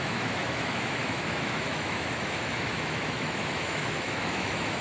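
Steady wind rushing over the phone's microphone, an even noise without distinct events.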